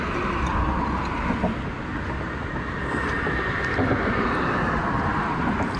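Road traffic passing over the bridge: a steady tyre-and-engine rush that swells and slowly fades, with a few light knocks from the purse being handled.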